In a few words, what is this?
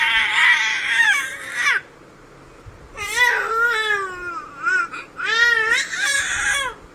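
baby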